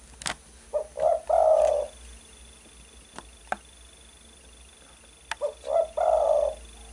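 Spotted dove (derkuku) cooing twice, about four seconds apart; each phrase is a couple of short notes running into a longer coo.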